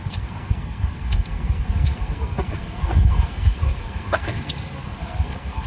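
Wild junglefowl clucking softly, a few short calls in the middle and a short held call near the end, with scattered short high ticks over a low rumble.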